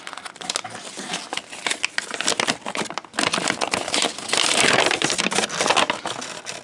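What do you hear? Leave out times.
Paper instruction sheet being handled and unfolded.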